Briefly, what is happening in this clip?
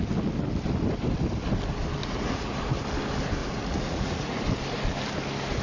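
Wind buffeting the microphone on an open boat deck, a steady rumbling rush with a faint low hum underneath.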